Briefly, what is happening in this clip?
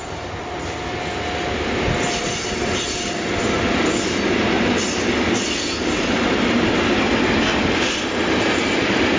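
Electric-hauled container freight train passing close by.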